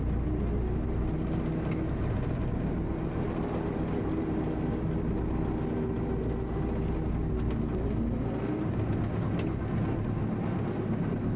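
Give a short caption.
MTZ-82 tractor's four-cylinder diesel engine running under way, heard from inside the cab, its pitch rising and falling with the throttle.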